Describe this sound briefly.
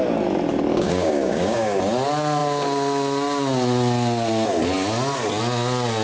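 Two-stroke chainsaw running at high revs and cutting into a tree trunk, its engine note rising and falling as the chain bites into the wood.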